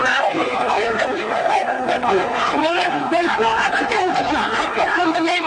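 Several people talking and calling out over one another at once, a babble of overlapping voices with no single voice standing out.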